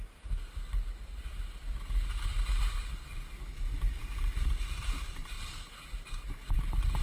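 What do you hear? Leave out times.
Wind buffeting an action camera's microphone as its wearer skis downhill, with the skis scraping and hissing over chopped-up snow, swelling and easing with the turns.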